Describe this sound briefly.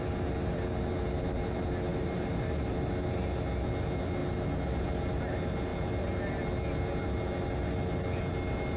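Steady noise of an airliner's jet engines and rushing air inside the passenger cabin during the climb after takeoff, with several steady humming tones over the noise.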